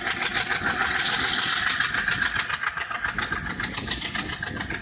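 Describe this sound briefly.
Diesel locomotive hauling a passenger train under load, heard from a coach window: a fast, even chugging exhaust with a high turbocharger whine that slowly rises in pitch, getting gradually louder.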